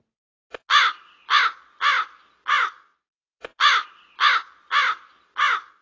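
A crow cawing: two runs of four caws about half a second apart, each run opened by a short click, with dead silence between.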